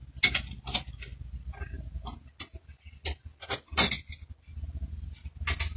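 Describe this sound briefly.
Irregular sharp metallic clicks and taps from a BMX pedal and hand tool as the pedal is worked on and tightened on the crank, over a low steady background hum.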